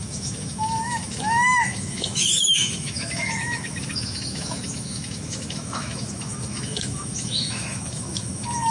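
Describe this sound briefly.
Baby macaque crying: short whimpers that rise and fall in pitch.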